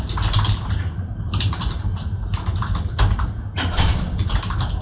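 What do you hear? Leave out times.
Typing on a computer keyboard.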